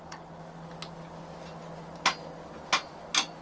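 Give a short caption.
Five sharp clicks or knocks close by.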